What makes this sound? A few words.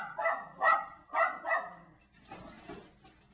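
dog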